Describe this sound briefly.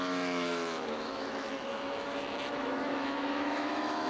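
Honda RC166 250cc six-cylinder four-stroke racing engine revved hard, its high pitch climbing through the gears and falling back again and again as the bike laps.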